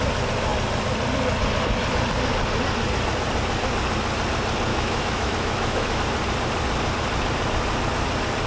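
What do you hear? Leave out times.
Diesel bus engine running steadily.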